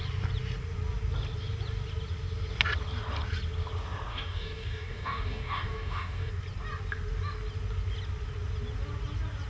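A steady, even buzzing hum over a low rumble, with small birds chirping now and then and a single sharp click about two and a half seconds in.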